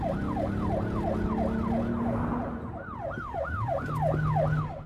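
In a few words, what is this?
siren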